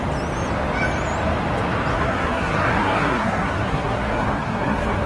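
Common kestrel chicks in the nest giving a few faint, short, high cheeping calls over a steady rushing background noise.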